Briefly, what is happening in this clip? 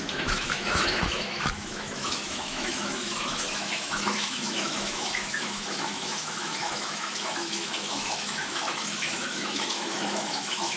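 A few knocks and clicks.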